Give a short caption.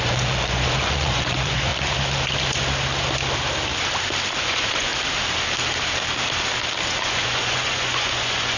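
Steady rain falling on wet ground and leaves, with many small drops ticking.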